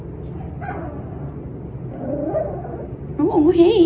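A young puppy whimpering briefly, a short bending cry around the middle, over a steady low hum. A woman's voice starts near the end.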